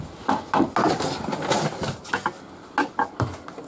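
Irregular sharp clicks and knocks, a dozen or so, with a rustling noise between them for a second or so near the start.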